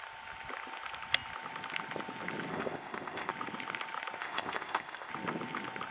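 Thunderstorm rain falling, with many separate raindrops ticking close to the microphone over a steady patter and a faint steady tone underneath. A sharp click near the end, after which the rain sound drops away.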